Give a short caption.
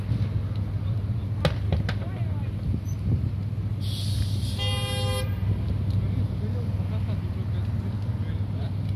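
Road traffic passing on a busy street, a steady low rumble with vehicles swelling past.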